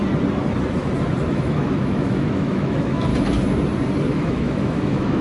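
Bombardier R142 subway train standing at the platform, its ventilation and on-board equipment running with a steady low hum over station rumble. A few light clicks about three seconds in.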